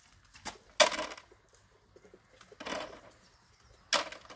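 Loose gravel crunching and clattering in three short bursts, the first the loudest.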